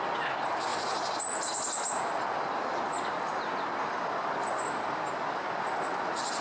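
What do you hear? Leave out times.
Japanese tit calling.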